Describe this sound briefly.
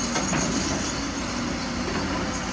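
Kobelco SK200 excavator's diesel engine running steadily under hydraulic load while it digs and loads limestone, with a few knocks of rock.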